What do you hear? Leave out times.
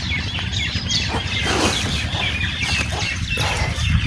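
Birds calling.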